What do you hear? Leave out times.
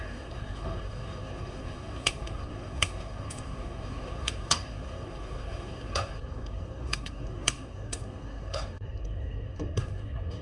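Kitchen scissors snipping cooked beef and metal tongs clicking against a cast-iron pan and a plate: a dozen or so sharp, separate clicks.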